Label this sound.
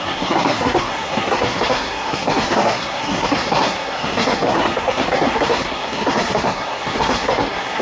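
freight train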